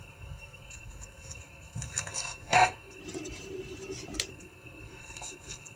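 Thick macrame cord rustling and scraping against a metal crochet hook as stitches are worked, faint and intermittent. A sharp click about two and a half seconds in is the loudest sound, with a smaller tick a moment later.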